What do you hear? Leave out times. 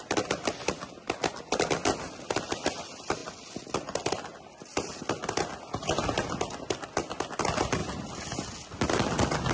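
Fireworks and firecrackers going off in a dense, irregular string of crackles and pops, with some louder bangs among them.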